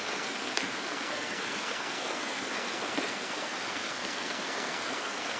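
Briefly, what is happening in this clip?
Shallow rocky creek flowing steadily, a continuous rushing ripple of water over stones, with a few faint clicks now and then.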